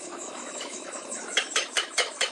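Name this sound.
metal tapping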